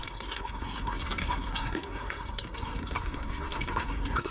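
Old, thick black engine oil draining in a thin stream from the sump into a drain pan, trickling and dripping. Over it, the clicking of a ratchet working an oil filter wrench to loosen the oil filter.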